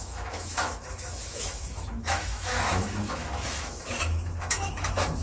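Repeated rubbing and scraping strokes of a hand tool against non-woven wallpaper as it is worked into the corner at the ceiling, with a sharp tick a little under five seconds in.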